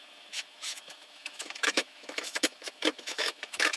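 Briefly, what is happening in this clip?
Thin wooden segments clicking and tapping on a wooden workbench as they are picked up, shifted and set down. Faint.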